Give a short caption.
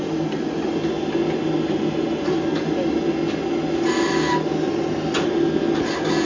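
Bladesmith's forge furnace running at full power with a steady, even hum.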